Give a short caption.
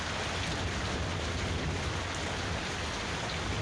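Thunderstorm: steady rain hissing down, with low rolling thunder that swells and fades several times.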